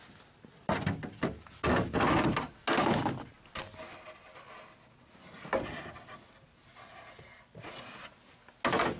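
Plastic motorcycle fairing pieces being handled and knocked about: a string of separate thuds and scrapes, the loudest coming a second or two in and again near the end.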